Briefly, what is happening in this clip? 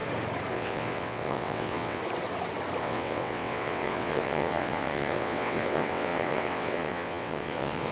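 Shallow river running over rocks and pebbles: a steady rush of flowing water.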